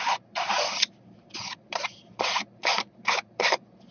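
Edges of a paper card swiped across a plum archival ink pad: a run of about nine short scraping strokes, two longer ones first, then shorter, quicker ones about twice a second.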